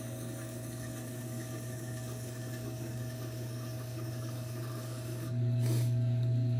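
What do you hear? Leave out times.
Tormek T4 wet sharpening machine humming steadily while a steel knife blade in its jig is held against the wet grindstone, a steady scratchy rubbing.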